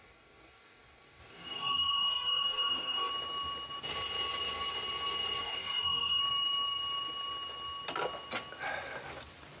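Telephone bell ringing steadily for about six seconds, getting louder about four seconds in. It stops at about eight seconds in, followed by a few short knocks as the receiver is picked up.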